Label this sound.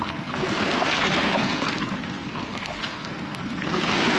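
waves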